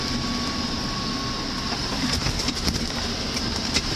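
Car driving over lake ice, heard from inside the cabin: steady engine and tyre rumble, with rattles and knocks from the bodywork in the second half.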